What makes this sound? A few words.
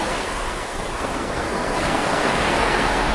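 ocean waves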